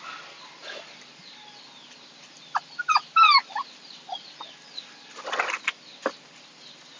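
Six-week-old Husky puppies giving a few short, high whimpers that fall in pitch, bunched together about two and a half to three and a half seconds in, then a brief rustle about five and a half seconds in.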